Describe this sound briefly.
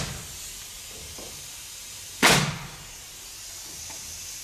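Hammer blows on wooden framing, tapping a lifted roof-overhang piece into place on a shed truss.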